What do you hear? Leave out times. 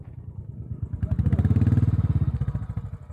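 Royal Enfield Bullet 500's single-cylinder engine running under the rider.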